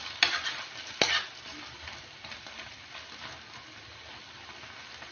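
Metal spoon stirring chopped vegetables in a non-stick pan on a gas stove, striking the pan with two sharp clinks in the first second and a half, over a faint steady hiss.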